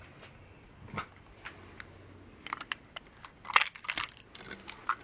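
Scattered light clicks and scratches of a craft knife cutting masking tape around the badge on a sparkle-wrapped drum shell, a few sharper ticks about four seconds in.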